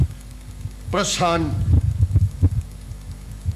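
Irregular low thumps and rumble on a handheld microphone, around one short spoken word from a man, loudest just after the word.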